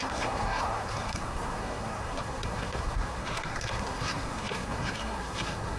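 Hex key turning the mid-length bolts that hold the rear wing onto a windsurf foil's fuselage: irregular light clicks, a few a second, as the key works in the bolt heads.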